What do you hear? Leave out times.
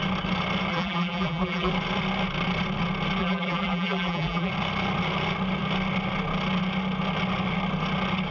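Racing kart's engine running at a steady speed, heard from on board the kart.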